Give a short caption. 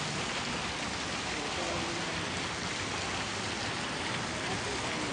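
Small fountain jets splashing into a shallow reflecting pool: a steady, even splashing.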